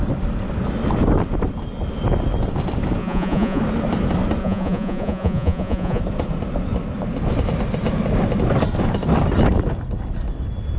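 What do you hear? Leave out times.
Golf cart driving along a concrete cart path: steady running and tyre noise with a continuous clattering rattle from the cart's body.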